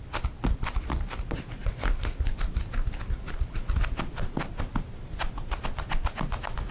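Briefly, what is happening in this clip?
Fingers and nails tapping and handling a Google Pixel 6 smartphone.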